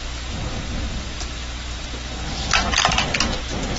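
Computer keyboard keys being typed: a quick run of about half a dozen keystrokes near the end, entering a new file name. Before it, near silence.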